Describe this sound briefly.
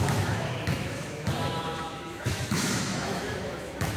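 Volleyballs being struck and bouncing in a reverberant indoor sports hall during a warm-up drill.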